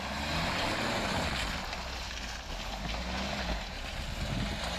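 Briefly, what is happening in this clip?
Kia Sorento SUV's engine revving as it drives off-road over grass and mud, its pitch rising and falling several times over a steady low rumble, with wind buffeting the microphone.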